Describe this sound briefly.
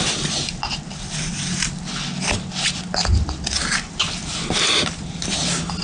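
Carving knife slicing basswood in short, irregular cuts: crisp snicks and small cracks as chips come away, over a faint steady low hum.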